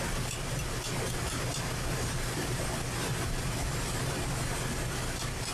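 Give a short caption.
Beignets frying in a stockpot of hot oil, a steady sizzle with scattered crackles and light taps of the utensil against the pot, over a steady low hum.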